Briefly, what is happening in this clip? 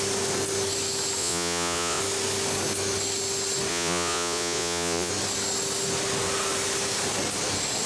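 Kolbus DA 240 casemaker running in production.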